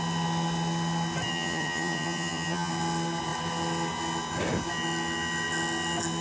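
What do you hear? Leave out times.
Small CNC milling machine running while it mills down an iPhone logic board.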